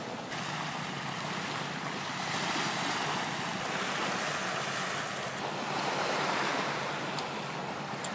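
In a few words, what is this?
ocean waves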